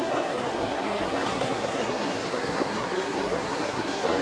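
Small stream flowing over rocks in a shallow riffle: a steady, even sound of running water.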